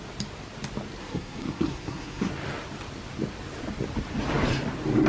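A domestic cat purring softly while its collar is handled, with small clicks, then licking its fur in quick strokes that grow louder before stopping suddenly near the end.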